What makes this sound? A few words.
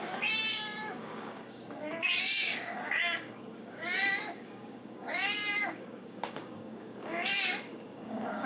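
cat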